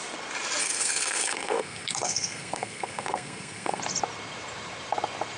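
Irregular footsteps crunching and scuffing on a stony dirt trail, with a longer scrape about half a second in. A few short high chirps are heard among the steps.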